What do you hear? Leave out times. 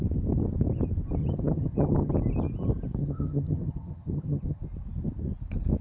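Wind buffeting the microphone outdoors.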